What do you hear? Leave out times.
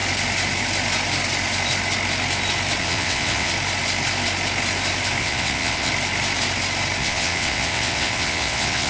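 Massey Ferguson 180 tractor engine idling steadily, a constant low hum with no change in speed.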